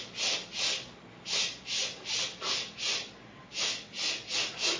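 A dog panting in quick, even breaths, about three a second, in three runs broken by two short pauses, while hair is pulled from its ear.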